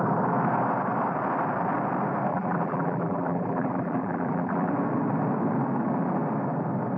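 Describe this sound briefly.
Nuclear explosion sound on an old film soundtrack.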